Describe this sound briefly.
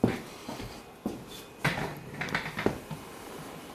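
A string of knocks and clunks from handling the metal server rack cabinet.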